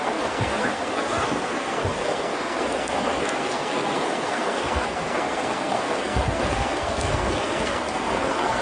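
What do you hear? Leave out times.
A river flowing steadily with an even rushing sound.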